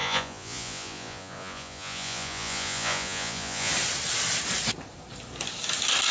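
Soft fabric rustling of a cotton duvet and bedsheets shifting on a bed, with a light click as eyeglasses are picked up at the start. A short quiet gap comes after, then sheer curtains are drawn along their rail near the end, with a few sharp clicks.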